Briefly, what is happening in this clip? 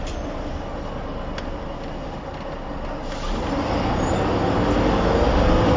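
1998 MAN NG 312 articulated city bus in motion.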